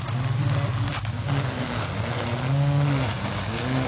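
Cordless electric grass trimmer with plastic blades cutting grass: its motor hum rises and falls in pitch several times as it works through the grass, with scattered sharp ticks, the loudest near the end.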